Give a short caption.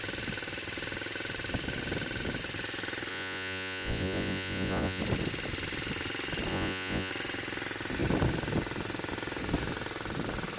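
Small four-stroke engine of a motorized bicycle idling steadily.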